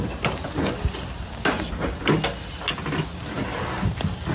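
Thin-cut ribs sizzling on a wire grill rack over hot charcoal: a steady crackle with scattered sharp pops, the loudest about halfway through.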